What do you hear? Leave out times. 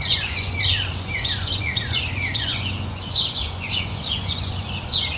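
Birds chirping: a dense, continuous chorus of short, quick calls, each sweeping down in pitch, over a low steady hum.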